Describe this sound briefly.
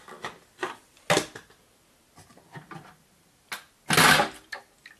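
Plastic parts of a VAX 121 washing vacuum cleaner being handled: scattered knocks and clicks.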